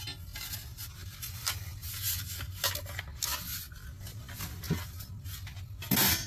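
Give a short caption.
Clinks, rattles and knocks of a computer power supply being taken apart by hand: the sheet-steel case and its circuit board handled and set down on a wooden bench.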